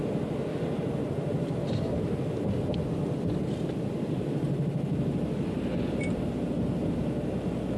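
Distant Boeing CH-47 Chinook helicopters, their tandem rotors giving a low, rapidly pulsing rumble that swells near the middle.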